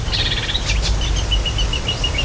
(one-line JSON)
{"title": "Savoie Technolac, Le Bourget du Lac 73370 France - Buisson chantant.", "date": "2022-06-20 11:45:00", "description": "Un hypolaïs polyglotte chante dans un buisson agité par le vent, quelques bruits de la circulation automobile. Sous un soleil de plomb je m'abrite sous un parapluie multicolore qui peut aussi servir d'abri antivent pour les micros sur pied.", "latitude": "45.64", "longitude": "5.88", "altitude": "234", "timezone": "Europe/Paris"}